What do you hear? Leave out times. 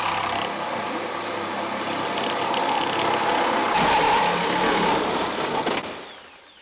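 Handheld reciprocating saw running hard, cutting the windshield out of the truck cab along the glass edge, because the proper windshield-removal blade isn't at hand.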